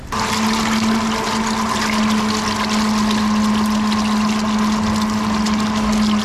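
A small electric motor on the aluminium jon boat switches on suddenly about half a second in and hums steadily at one pitch, over a steady rush of moving water.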